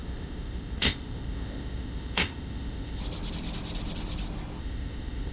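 Two sharp clicks, like snaps, about a second and a half apart, then a rapid scratchy rattle of about ten pulses a second lasting just over a second, over a low steady hum.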